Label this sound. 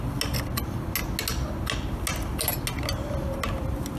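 chainsaw wrench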